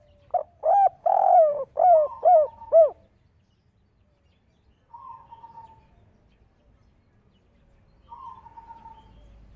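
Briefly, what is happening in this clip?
Spotted dove (derkuku), a 'kuk 3' three-note cooing bird, cooing in repeated phrases of low coos.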